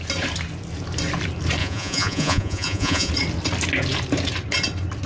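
Raw mutton pieces coated in spice paste being squeezed and turned by hand in a steel pot: quiet, irregular wet squelches and slaps, with a single knock about two and a half seconds in.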